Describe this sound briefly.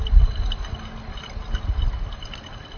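Filtered water trickling and dripping faintly from a squeeze filter on an upturned soft bottle into a plastic water bottle.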